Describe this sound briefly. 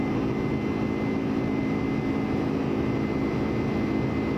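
Steady drone of a Boeing 747-400's Pratt & Whitney PW4056 turbofans and rushing air, heard inside the cabin, with an even low hum running through it.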